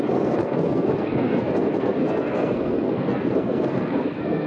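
Jet engines of a heavy wide-body airliner, a steady rush of noise without breaks.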